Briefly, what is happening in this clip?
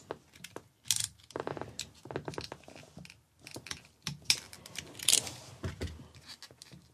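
Hot-glued plastic terminal guard being pried and scraped off a sealed lead-acid UPS battery with a small hand tool: irregular scraping, cracking and tearing of the glue.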